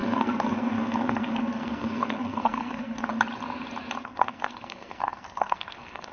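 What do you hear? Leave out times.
Keurig single-cup coffee brewer pumping and dispensing coffee into a mug.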